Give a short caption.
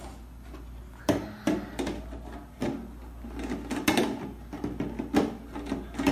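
Thin clear plastic cake-dome lid being handled and set over a steel tray: irregular clicks, knocks and crinkles of the plastic against the metal rim.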